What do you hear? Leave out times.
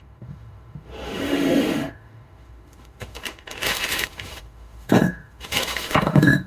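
Kitchen handling sounds: sharp separate knocks and clinks of utensils and dishes, some in short clattering clusters.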